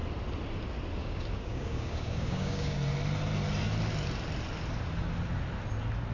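A car, a dark SUV, driving slowly past. Its low engine hum grows to its loudest about three and a half seconds in and then fades away, over a steady background of city traffic.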